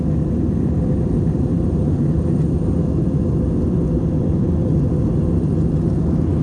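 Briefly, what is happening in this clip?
Airliner cabin noise in flight: a steady, even drone of engine and rushing air, deepest in the low range, with a faint steady hum running through it.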